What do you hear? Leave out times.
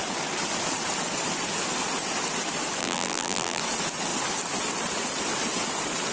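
Shallow rocky mountain stream rushing and splashing over boulders and small cascades, a steady rush of water.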